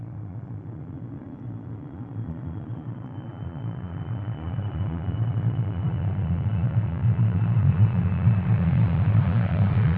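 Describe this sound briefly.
Jet airliner engines.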